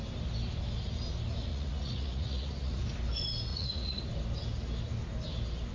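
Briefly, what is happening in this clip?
Ambient sound bed: a steady low hum throughout.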